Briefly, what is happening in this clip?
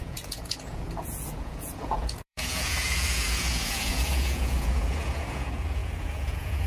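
Aerosol spray can sprayed in a quick series of short bursts over a finished machete.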